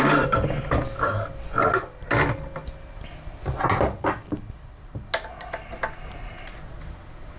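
Knocks and clatter of a large plastic spool of fishing line being slid onto a metal spindle and handled, with a cluster of knocks at the start and single sharp knocks every few seconds after.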